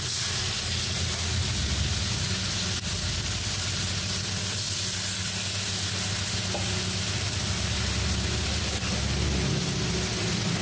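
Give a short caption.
Giant gourami steaks frying in a pan with fermented soybean sauce spooned over them: a steady sizzling hiss over a low hum.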